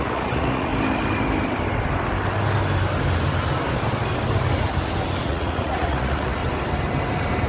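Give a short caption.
City street traffic: vehicles running past with a steady low engine hum.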